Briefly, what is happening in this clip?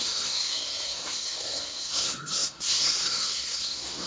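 Compressed-air spray gun hissing as it sprays grey paint onto steel scooter wheel rims.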